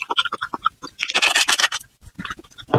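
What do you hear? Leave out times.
Clear liquid poured from a glass bottle into a glass tumbler, splashing and glugging in uneven bursts.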